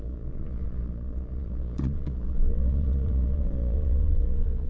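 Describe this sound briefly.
Skoda Fabia II's 1.6-litre four-cylinder common-rail TDI diesel heard from inside the cabin, running at low speed in stop-and-go traffic.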